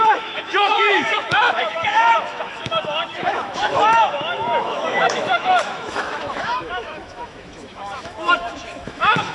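Footballers shouting and calling to each other on the pitch, with sharp thuds of the ball being kicked, the loudest about nine seconds in.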